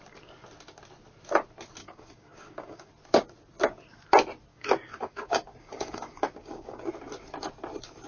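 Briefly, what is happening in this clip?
Screwdriver turning the case screws out of a Philips PM 2521 bench multimeter, with scattered clicks and scratchy scrapes against the plastic housing.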